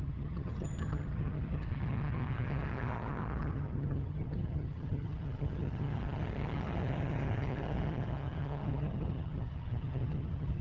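Wind rumbling on the microphone of a camera on a moving bicycle, with the noise of passing traffic swelling twice, around 2 to 3 seconds in and again around 7 seconds in.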